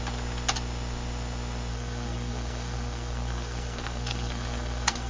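Steady electrical mains hum in the recording, with a few isolated sharp computer clicks, the clearest under a second in and near the end.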